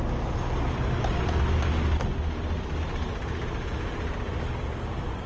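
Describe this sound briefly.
Kenworth T680 semi truck's diesel engine idling with a steady low rumble.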